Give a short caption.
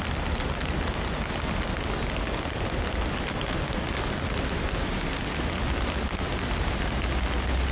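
Steady rain falling, with many small drop ticks over a constant hiss and a low rumble underneath.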